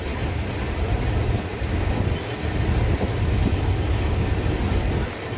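Passenger train running along the line, heard from aboard a third-class carriage: a steady rumble of wheels and carriage with rattling noise over it.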